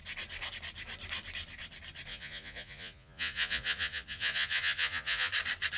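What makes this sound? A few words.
hand sanding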